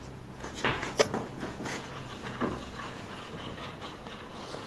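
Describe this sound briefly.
Hand whisk beating crepe batter in a bowl.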